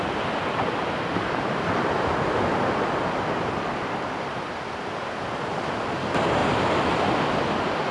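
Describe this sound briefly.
Small sea waves washing onto a sandy shore.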